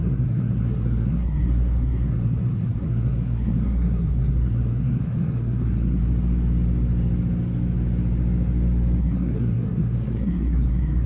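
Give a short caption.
The Ford Tri-Motor 5-AT-B's Pratt & Whitney Wasp nine-cylinder radial engines drone steadily at cruise power, heard from inside the cabin.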